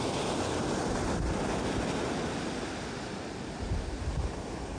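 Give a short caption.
Ocean surf breaking on a beach.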